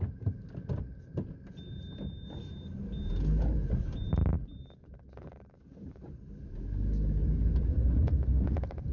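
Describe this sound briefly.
Car driving slowly over a rough dirt track, heard from inside the cabin.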